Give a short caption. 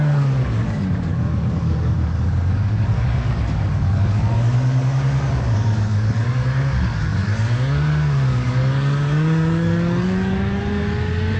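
1975 Arctic Cat Panther 440 snowmobile's two-stroke engine running while riding, its pitch rising and falling repeatedly with the throttle.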